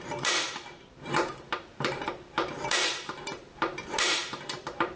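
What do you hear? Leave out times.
A steel pick clicking and scraping against a broken-off screw stuck in a threaded hole, as the screw is picked at to work it loose.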